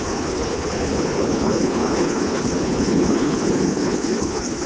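Boeing 737-800 freighter's CFM56-7B turbofan engines at takeoff power, heard as a steady rushing noise that swells about midway and eases toward the end as the jet passes.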